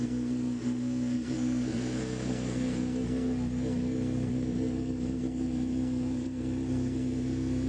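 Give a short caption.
A 2004 Honda CBR1000RR's inline-four engine through a Jardine RT-1 aftermarket exhaust.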